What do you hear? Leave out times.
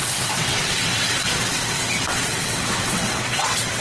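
Model steam locomotive pulling two passenger coaches around the layout track.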